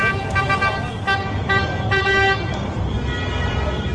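A car horn sounding in a quick series of short honks, about five in the first two and a half seconds, over the steady low rumble of an idling car engine.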